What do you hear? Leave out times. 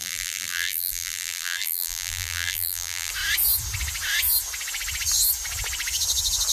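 Insects calling.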